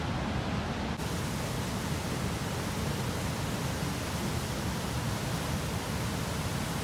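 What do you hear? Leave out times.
River water rushing over a concrete weir, a steady wash of noise.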